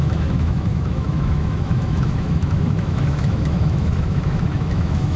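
Steady low rumble inside the cabin of a Boeing 777-200ER during its landing rollout on the runway, the noise of the aircraft's engines and wheels heard through the fuselage with no change in level.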